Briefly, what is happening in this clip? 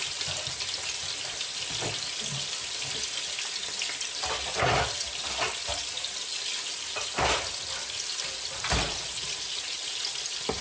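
Pork chops frying in a skillet, a steady sizzle, with a few short knocks and clunks scattered through it.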